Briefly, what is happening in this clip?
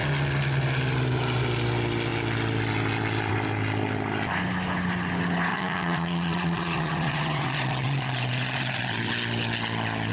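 Light propeller aircraft's engine running steadily in flight, with wind rush, picked up by a camera mounted by the landing-gear wheel.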